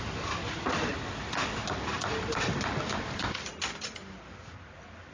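A run of sharp, irregular knocks, about three a second, that stops about three seconds in, leaving a quieter steady background.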